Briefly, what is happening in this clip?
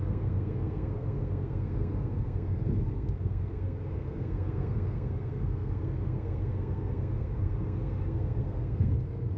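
Steady low rumble of a car driving along the road: engine and tyre noise.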